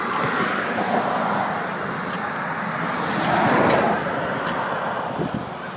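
Road traffic: a steady hiss of passing vehicles that swells as one goes by about three and a half seconds in.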